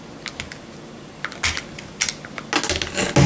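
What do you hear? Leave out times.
Small screwdriver working screws out of a Datawind PocketSurfer2 handheld's casing: irregular sharp clicks and taps, bunched in a few quick clusters.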